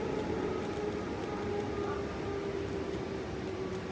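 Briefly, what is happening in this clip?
Electric suburban train heard from inside the carriage: a rumble of wheels on track with a steady motor whine that sinks slightly in pitch as the train slows into a station.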